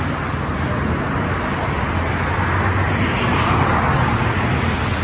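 Steady city street traffic noise, with a louder vehicle sweep about three to four seconds in.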